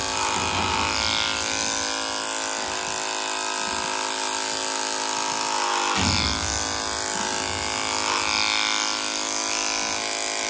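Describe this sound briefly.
Small electric horse clipper buzzing faintly and steadily as it clips the short hair on a horse's face, its tone wavering briefly a few times.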